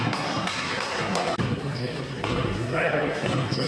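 A basketball bouncing on a hardwood gym floor: several sharp, irregular thuds, echoing in the hall among players' voices.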